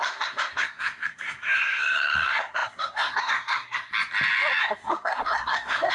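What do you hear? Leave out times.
A person laughing hard in rapid, choppy bursts.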